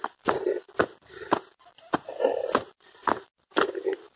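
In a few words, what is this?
footsteps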